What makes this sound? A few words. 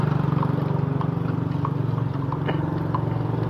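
engine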